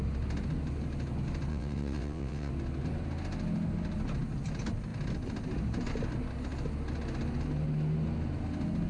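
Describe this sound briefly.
John Deere tractor's diesel engine running under way, with the steady drone of the cab around it; its pitch rises and falls a few times as the engine speed changes.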